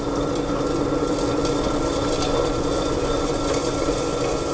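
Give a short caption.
Premier Wonder Grinder, a small stone melanger, running: a steady motor hum under a dense crackle as its two stones roll over cocoa nibs and crush them into cocoa mass.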